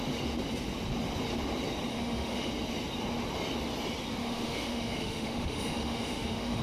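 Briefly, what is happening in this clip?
Freight train of biomass hopper wagons passing through a station at speed.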